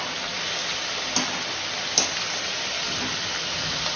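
Vegetable Manchurian balls deep-frying in hot oil in a wok, a steady sizzle. A metal spider strainer gives two light clicks against the pan about a second and a half and two seconds in. The sound cuts off abruptly near the end.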